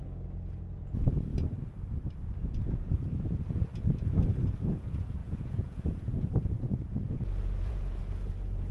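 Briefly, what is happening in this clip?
Wind buffeting the microphone and sea water rushing past a sailing yacht.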